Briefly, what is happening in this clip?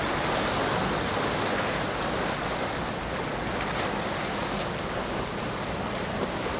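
Surf washing against a rock jetty with wind buffeting the microphone, a steady rushing noise.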